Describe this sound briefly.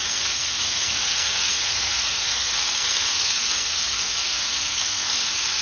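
Smash burger patties sizzling steadily on a hot Blackstone flat-top griddle, a constant frying hiss.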